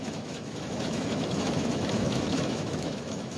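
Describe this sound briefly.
Sugar beet piler running.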